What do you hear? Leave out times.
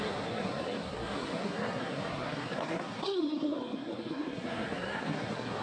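Busy arena noise: crowd voices mixed with Power Wheels battery-powered ride-on toy cars running and bumping about on a dirt floor.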